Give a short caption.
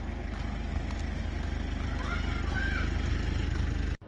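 A small engine running steadily under outdoor background noise.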